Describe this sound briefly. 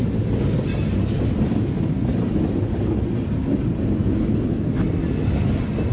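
Freight train cars, covered hoppers and boxcars, rolling steadily past close by. A continuous low rumble of steel wheels on rail, broken by scattered clicks and clanks.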